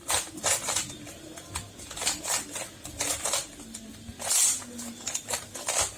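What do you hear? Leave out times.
Plastic Rubik's cube being turned by hand.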